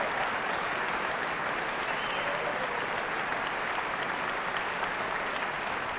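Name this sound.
applause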